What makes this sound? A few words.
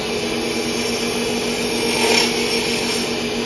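wood lathe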